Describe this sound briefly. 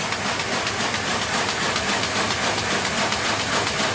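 A220 high-speed paper bag making machine running, a steady rapid mechanical clatter.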